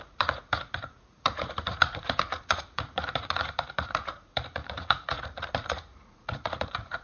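Computer keyboard typing: quick runs of keystrokes in bursts, with short pauses between them.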